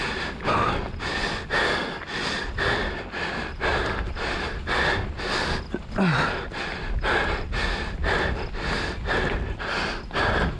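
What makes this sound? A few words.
breathing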